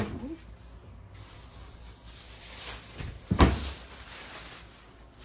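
Knocks and handling noise: a sharp knock right at the start, then a louder, deeper thump a little past halfway, with faint rustling in between.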